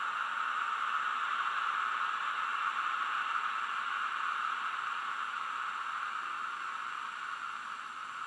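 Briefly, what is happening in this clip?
Steady steam hiss from a Loksound Micro V4 DCC sound decoder running an N Class steam locomotive sound project, played through a tiny sugar cube speaker in an N gauge model.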